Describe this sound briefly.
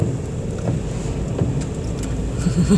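Car cabin noise while driving: a steady low rumble of engine and tyres on the road.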